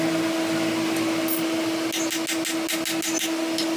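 A T-handle wrench working the crankcase bolts of a 100cc motorcycle engine makes a quick run of sharp metallic clicks, about six a second, from about halfway through. A steady hum runs underneath throughout.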